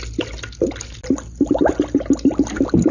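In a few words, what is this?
liquid pouring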